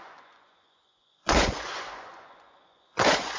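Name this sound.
pistol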